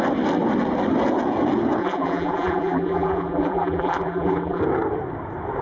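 Saab J35J Draken's Volvo RM6C afterburning turbojet in flight during a display pass: a loud, steady rushing jet noise with a rapid crackle, easing slightly near the end.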